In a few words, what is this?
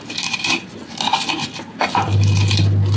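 mortar and pestle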